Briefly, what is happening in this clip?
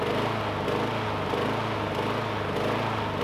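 Push mower's small gasoline engine running on diesel fuel.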